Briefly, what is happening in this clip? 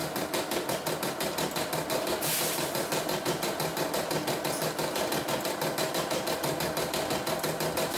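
CNY E960 portable embroidery machine stitching out a design, its needle going up and down in a rapid, even rhythm over a steady motor hum as the hoop carriage moves the fabric.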